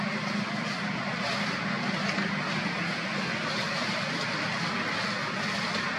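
Steady outdoor background noise: a continuous hiss with a faint low hum underneath and no distinct event.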